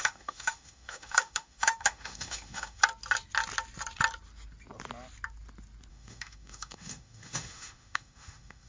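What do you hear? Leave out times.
Ratchet wrench clicking in quick, irregular runs as bolts are undone on a Chevy Spark 1.1 engine's oil pan.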